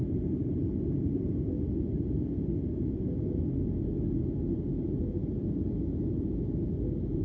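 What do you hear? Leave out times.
Steady low rumble of a jet airliner in flight as heard inside the passenger cabin: engine and airflow noise.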